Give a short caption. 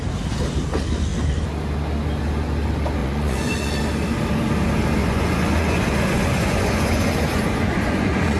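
An old ICF passenger coach rolling over the tracks, heard through its open door: a steady low rumble with irregular wheel clicks over rail joints and points.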